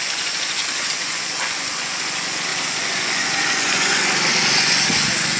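An engine running at a steady low pitch, growing gradually louder from about halfway through, over outdoor background noise.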